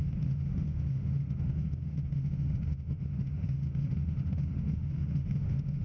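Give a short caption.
Steady low rumble of wind buffeting and road vibration on a road bicycle's onboard camera while riding.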